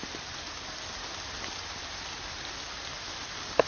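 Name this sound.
rain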